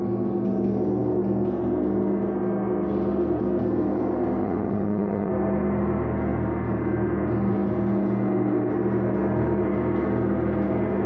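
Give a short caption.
Large hanging gong played continuously with a mallet, a sustained wash of many overlapping ringing tones that swells and ebbs slowly without a break.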